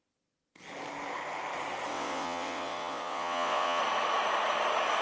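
Immersion stick blender running in a glass bowl, blending apple juice with sodium alginate powder into a smooth base for spherified fruit caviar. It starts abruptly about a second in and gets a little louder about halfway through.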